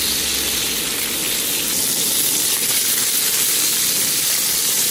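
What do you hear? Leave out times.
Thick beef steaks sizzling steadily in a hot frying pan.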